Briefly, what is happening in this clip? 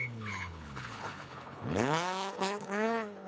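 Rally cars driven hard past at close range one after another, engines revving up and dropping sharply again and again through gear changes.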